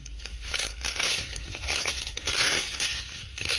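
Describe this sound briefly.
Small clear plastic bags of round diamond-painting drills crinkling and rustling as they are handled, in several short bursts.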